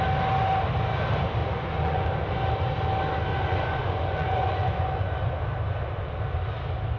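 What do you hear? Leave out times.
Boeing 777 jet engines running at high power as the airliner departs.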